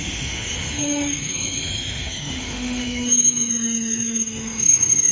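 Trenitalia Intercity passenger coaches rolling slowly along the platform, their steel wheels squealing against the rails over a low rumble. A high, thin squeal sets in about three seconds in and holds steady while the sound grows louder.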